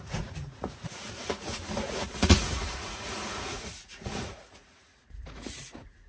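Steel stovepipe sections knocking and scraping as they are fitted together onto a small wood stove, with one sharper clank about two and a half seconds in. The handling fades out near the end.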